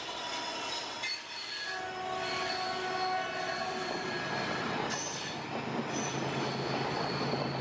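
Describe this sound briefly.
WDP4D diesel locomotive passing close.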